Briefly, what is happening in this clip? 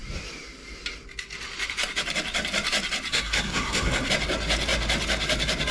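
Whole nutmeg being grated on a long rasp grater.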